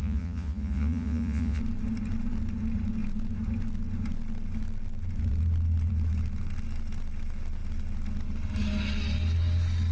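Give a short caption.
Supercharged 3.8 L V6 of a 2001 Pontiac Bonneville SSEi driving on track, heard from a camera on the car's body under a constant low rumble of wind and road noise.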